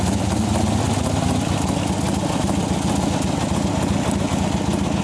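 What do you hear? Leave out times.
Harley-Davidson Ironhead V-twin engine idling steadily.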